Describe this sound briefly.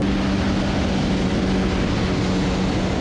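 Jet ski engine running at cruising speed, with water rushing and splashing off the hull and wind on the microphone.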